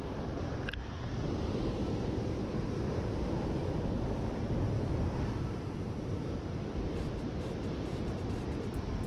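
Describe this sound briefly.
Ocean surf crashing and rushing over a lava-rock shoreline in a steady roar, with wind buffeting the microphone.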